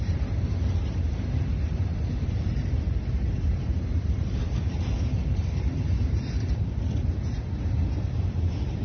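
Railway tank wagons of a fuel train rolling past on the track, with a few sharp clicks from the wheels, under a heavy steady rumble of wind on the microphone.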